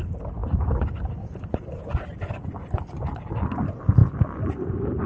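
A bike rattling and knocking as it rolls over a rough, grassy dirt trail, with irregular clunks and clicks throughout.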